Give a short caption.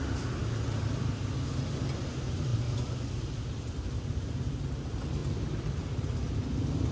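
Road traffic passing: vehicle engines swelling and fading as they go by over a steady low rumble.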